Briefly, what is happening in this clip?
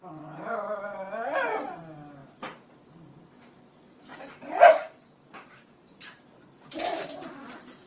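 Cairn terrier barking in repeated short bursts, with wavering whining cries in between: protest barking at another dog that has taken her bed.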